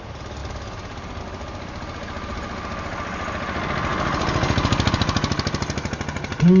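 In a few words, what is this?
phone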